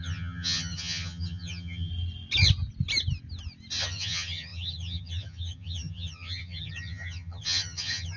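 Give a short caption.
Small birds chirping over and over, with quick rising and falling calls, above a low rumble. Scattered rustles and sharp clicks come from green fodder being cut and gathered by hand.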